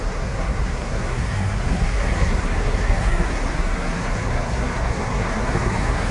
Via Roma, Palermo, Italia (latitude: 38.11844 longitude: 13.36267)
via Roma con la pioggia 21/01/2010
SIC, Italia